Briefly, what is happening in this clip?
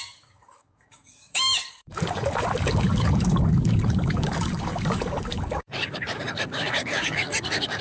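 A run of different animal sounds cut one after another.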